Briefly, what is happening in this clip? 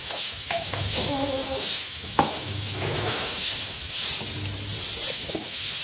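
Metal spoon stirring and scraping around a plastic bowl, mixing a thick mayonnaise sauce, in repeated short strokes over a steady high hiss.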